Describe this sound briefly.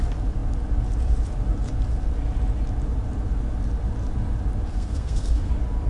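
Steady low background hum, with a few faint light clicks from small parts being handled.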